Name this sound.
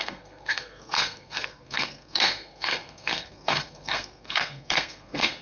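pepper mill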